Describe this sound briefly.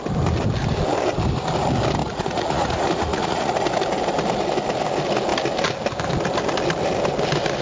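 Skateboard wheels rolling loudly over stone paving slabs, a continuous rumble.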